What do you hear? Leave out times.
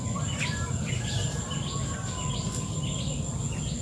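Swamp-forest ambience: many small birds chirping in short calls, over a steady high-pitched insect drone and a low rumble.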